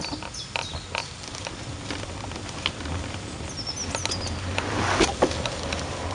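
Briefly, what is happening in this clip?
Bicycle-towed dog trailer rolling along pavement: a steady rumble of tyres and rattle of the trailer frame that grows louder as it picks up speed, with scattered clicks and knocks.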